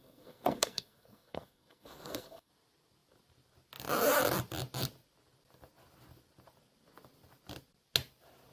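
Thin cord being pulled through thick pile carpet. It makes a series of short rasping, zipper-like pulls, the loudest lasting about a second around the middle, with a sharp click near the end.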